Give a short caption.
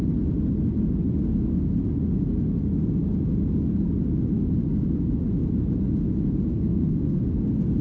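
Jet airliner in flight heard from inside the passenger cabin: a steady low rumble of engines and airflow that does not change.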